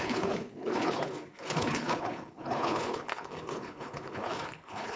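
Small plastic toy bulldozer pushed by hand over a plastic playset and loose toy rocks, scraping and rattling in repeated strokes about once a second.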